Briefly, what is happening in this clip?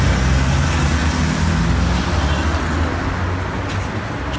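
City street traffic: cars driving past at an intersection, a steady rumble of engines and tyres.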